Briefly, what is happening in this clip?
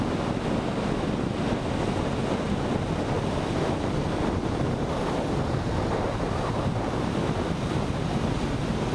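Steady wind rush buffeting the microphone of a Honda CBR600F3 sport bike on the move.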